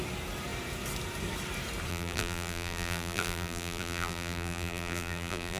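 Steady hiss and bustle of a busy food-stall kitchen, with a few light clinks and knocks of utensils against pots, about two and three seconds in and again near the end.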